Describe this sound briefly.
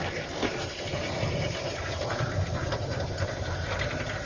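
H0-scale model train running on the layout: a small electric motor hums steadily while the wheels click over the rail joints.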